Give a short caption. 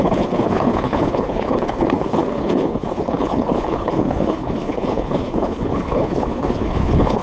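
Mountain bike rolling along a snow-covered track.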